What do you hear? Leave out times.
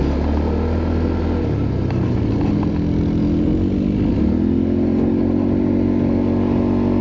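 Quad ATV engine revving again and again as the throttle is opened and let off.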